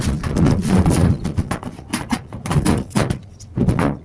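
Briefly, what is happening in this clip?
Sheet-steel valley gutter being handled and bent up by hand.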